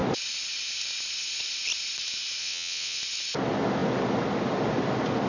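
Steady hiss of recording noise with no distinct source. For about three seconds the lower part drops away, leaving a thinner high hiss, and a few faint small clicks come around two seconds in.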